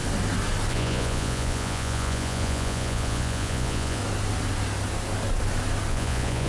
building site, cologne - building site, cologne, dreikoenigenstr
recorded june 4, 2008. project: "hasenbrot - a private sound diary".